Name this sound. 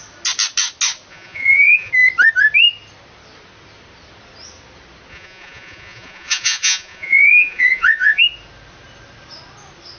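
shama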